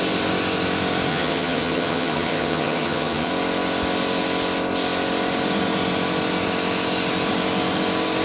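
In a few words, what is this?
spray gun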